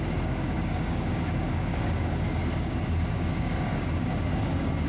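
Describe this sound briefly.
Several large farm tractors' diesel engines running steadily at idle, one of them a John Deere 9520R.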